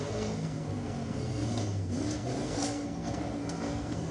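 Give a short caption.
Two Audi RS6 Avant twin-turbo V8s revving hard while parked, the engine note climbing and dropping again and again in a free-rev contest, with occasional sharp cracks from the exhausts.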